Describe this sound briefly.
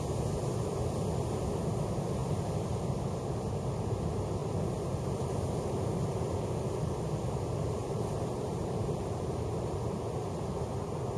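Sea surf breaking and washing over shore rocks: a steady rush of waves.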